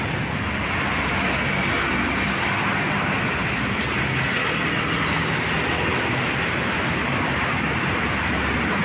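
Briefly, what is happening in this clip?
Steady road traffic: engines and tyres of passing cars and vans, with a low engine hum underneath.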